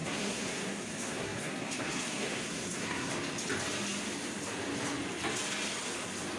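Automatic vertical sachet-packing machine running, clattering steadily with a regular beat of roughly one stroke a second as it forms, fills and seals snack packets. The machine has just been repaired and is working properly again.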